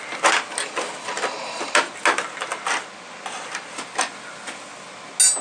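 Light, scattered clicks and taps as tiny screws and the keyboard case are handled, with a brief bright clink near the end.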